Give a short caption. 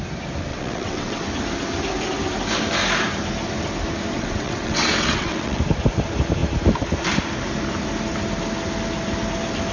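Mercedes-Benz M112 3.2-litre V6 petrol engine idling steadily.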